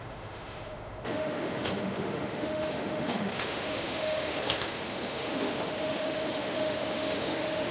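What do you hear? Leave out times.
Pork ribs being mixed by hand with their marinade in a glass bowl: wet squelching and plastic-glove crinkling with many small clicks.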